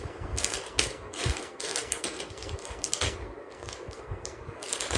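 Gold-finish choker necklaces being handled, giving irregular light clicks and rustles, several close together at times.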